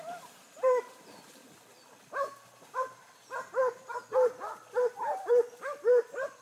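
Hog-hunting dog barking at a bay, holding a wild hog. Short, sharp barks, a few spaced out at first, then coming quickly, about two or three a second, from about halfway through.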